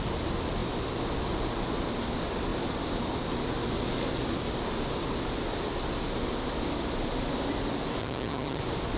THSR Miaoli Station, Houlong Township - Walk at the station
Walk at the station, From the station to the hall
16 February 2017, 07:58